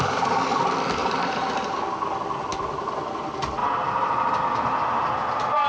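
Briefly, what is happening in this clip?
Horn of a first-generation DMU, recorded and played by a Soundtraxx Econami DCC sound decoder through the small onboard speaker of a Dapol Class 121 model railcar.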